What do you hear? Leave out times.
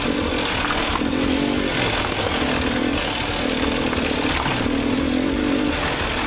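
250cc enduro dirt bike engine running on the trail.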